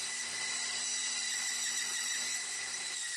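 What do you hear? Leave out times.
Craftsman benchtop bandsaw running steadily with an even whine while a small round disc of 2x4 wood is fed through it against a fence, cutting it to half its thickness.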